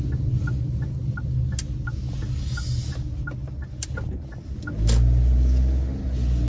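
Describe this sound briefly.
Car engine and road rumble heard from inside the cabin while driving slowly.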